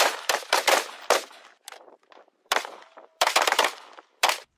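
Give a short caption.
Rifle fire on a range.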